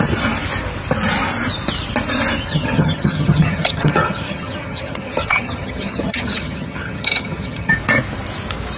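Small freshwater crabs being cleaned by hand: scattered sharp clicks and soft crackles as their shells are snapped and pulled apart.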